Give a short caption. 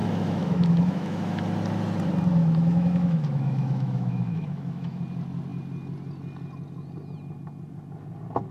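2015 Porsche Cayenne S's 3.6-litre twin-turbo V6 engine driving slowly over rough dirt.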